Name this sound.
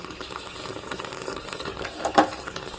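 moka pot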